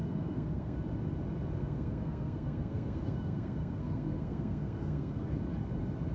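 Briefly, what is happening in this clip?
Steady in-flight cabin noise of a Boeing 737-700: the deep rumble of its CFM56 turbofans and the airflow over the fuselage, heaviest in the low end, with a faint steady high whine above it.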